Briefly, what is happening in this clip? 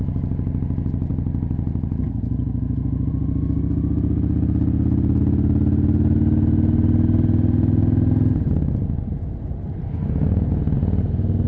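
Victory Hammer motorcycle's V-twin engine running on the road, its pitch climbing steadily as the bike accelerates.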